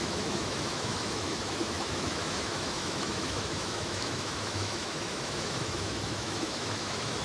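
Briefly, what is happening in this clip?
Fast-flowing floodwater rushing past in a swollen river.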